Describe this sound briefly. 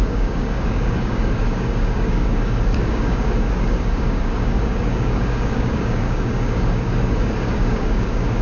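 Steady low rumble of a vehicle driving along a road: engine and tyre noise, even throughout.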